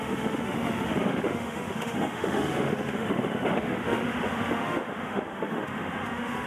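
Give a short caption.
Kawasaki Vulcan 800's V-twin running under way through Vance & Hines Straight Shots exhausts with the baffle plugs removed.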